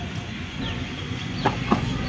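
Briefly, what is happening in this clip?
A stone knocking against a brick as small shells are crushed, in short groups of sharp knocks, over a steady low hum.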